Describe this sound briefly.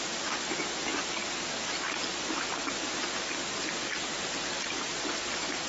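A person chewing a pan-fried dumpling close to the microphone.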